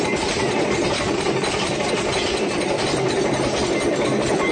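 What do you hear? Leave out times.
Brass hand bell (ghanti) ringing during a temple aarti, over a loud, continuous rapid clatter of percussion with a steady ringing tone.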